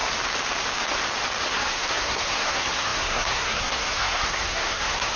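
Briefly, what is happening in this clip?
Steady rain pattering on the canopy fabric overhead.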